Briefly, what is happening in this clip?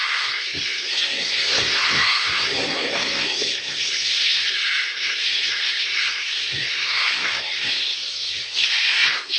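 Water spraying steadily from a handheld shower into a bathtub as hair is rinsed under it, with scattered small knocks.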